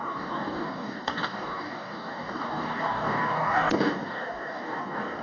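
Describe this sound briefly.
Aerial firework shells bursting overhead.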